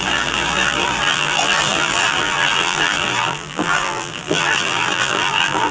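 Gram-flour and sugar-syrup mixture for Mysore pak sizzling and frothing in a nonstick kadai as freshly added hot oil bubbles through it. A wooden spatula stirs and scrapes through the mixture, with a few light knocks against the pan.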